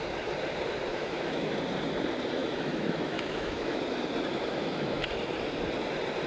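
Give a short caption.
Water rushing steadily over a small concrete weir into an irrigation canal.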